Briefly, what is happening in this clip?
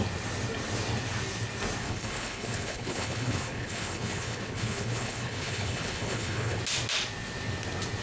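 Hands rolling soft butter-cookie dough into a long log on a wooden tabletop: faint rubbing in quick, repeated back-and-forth strokes.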